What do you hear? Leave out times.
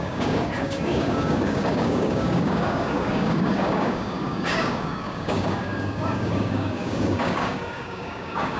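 Running sound of a Semboku 9300 series electric train with a Hitachi SiC-VVVF inverter, heard inside the car.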